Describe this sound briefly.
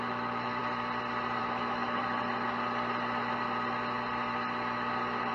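Metal lathe running at a steady speed, giving a constant hum with several higher steady tones, while brass round stock spinning in its chuck is hand-sanded with sandpaper.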